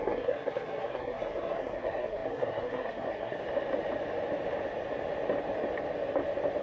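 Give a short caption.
Steady muffled underwater noise heard through a GoPro's waterproof housing.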